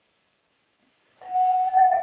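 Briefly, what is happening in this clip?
Mostly quiet, with faint mouth and breath sounds of a person sipping a drink from a glass.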